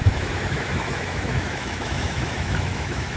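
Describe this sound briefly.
Small waves washing onto a sandy beach in a steady rush, with wind buffeting the microphone in low rumbles.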